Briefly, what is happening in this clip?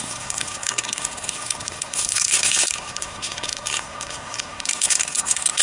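Light handling noises of a thin plastic canopy and cockpit tub being fitted together and glued: scattered small clicks, taps and brief rustles.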